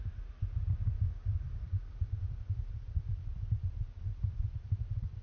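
Wind buffeting the camera's microphone: an uneven low rumble with quick gusty surges.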